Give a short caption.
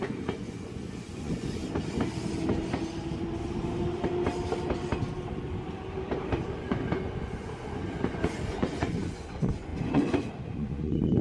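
Ex-Tokyo Metro 6000 series electric commuter train passing at close range: a steady rumble with wheels clacking irregularly over the rail joints.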